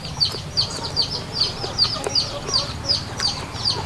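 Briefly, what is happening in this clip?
Chick peeping.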